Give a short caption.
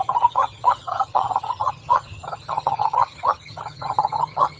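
White-breasted waterhen (ruak-ruak) calling.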